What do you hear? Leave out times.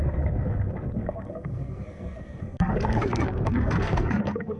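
Scuba diver breathing through a regulator underwater.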